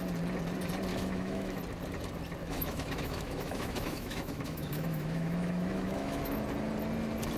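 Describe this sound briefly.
Off-road rally vehicle's engine under load, its pitch climbing and dropping as it accelerates and changes gear, over a continuous clatter of knocks and rattles from the vehicle jolting along a rough grass track.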